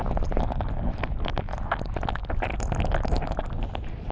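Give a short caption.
Binaural ASMR ear-cleaning sounds close at the microphone's ear: continuous rubbing with dense crackling over a low rumble.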